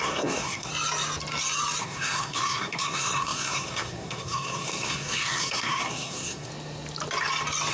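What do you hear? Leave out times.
A metal spoon stirring a curry broth in a stainless steel pot, scraping and clanking against the pot's sides, with a couple of sharper clinks.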